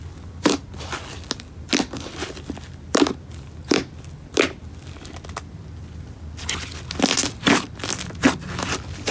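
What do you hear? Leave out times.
Hands squeezing and stretching a soft, thick, creamy clay slime, making irregular sharp pops and clicks in clusters.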